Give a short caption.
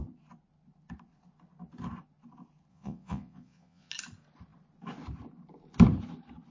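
Worn rubber RC plane tire being cut with a knife and pulled off its wheel rim.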